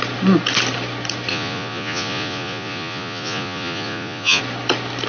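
Crinkling of a foil snack bag and crunching of popcorn being eaten: scattered sharp crackles, with a few louder ones about half a second in and about three-quarters through.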